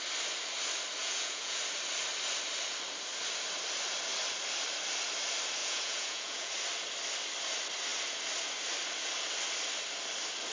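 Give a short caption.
Double-action airbrush spraying paint: a steady hiss of air running through the brush as flare strokes are laid down.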